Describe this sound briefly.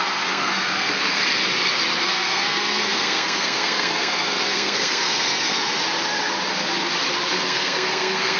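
The engines of several old stock cars racing around an oval, a steady blend of engine noise with pitches rising and falling as the cars accelerate and ease off.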